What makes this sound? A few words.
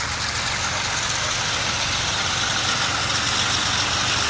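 locomotive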